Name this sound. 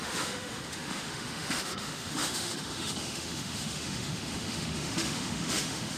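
freight train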